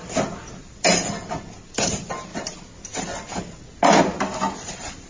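Metal kitchen tongs clicking against a steel gas stove and pan while a phulka is turned over the open flame: a few sharp metallic knocks, the loudest about half a second in and just after three and a half seconds in.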